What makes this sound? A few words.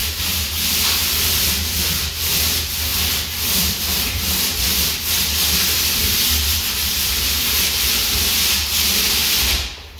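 rubbing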